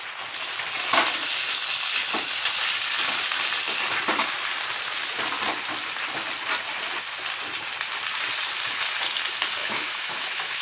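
Chicken feet sizzling as they are dropped into hot oil and onions in a steel kadai. The sizzle swells about half a second in and holds steady, with scattered sharp crackles.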